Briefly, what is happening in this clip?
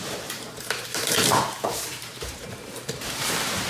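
A cardboard box being torn open by hand: scattered scrapes and rips of cardboard.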